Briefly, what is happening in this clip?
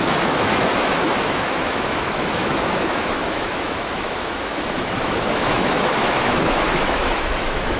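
Rough sea surf breaking and surging against a concrete seawall.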